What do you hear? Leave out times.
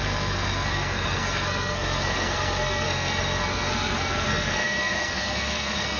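Steady aircraft engine noise on a ship's flight deck, a low hum under a high whine.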